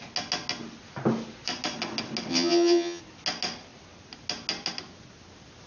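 Light, sharp clicks of a nail polish brush tapping against the rim of a plastic cup of water and the neck of the bottle. The clicks come in quick runs of two to four, about four runs with short pauses between them.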